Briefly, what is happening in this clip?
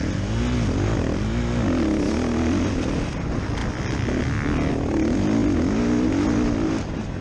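Motocross bike engine revving hard.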